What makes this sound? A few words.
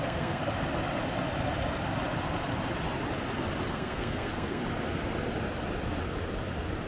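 water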